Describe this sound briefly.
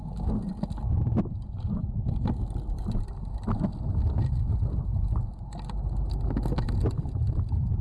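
Suction gold dredge heard through an underwater microphone: a loud steady low rumble of the running dredge, with frequent sharp knocks and clicks of stones and gravel knocking together in the hole being dredged.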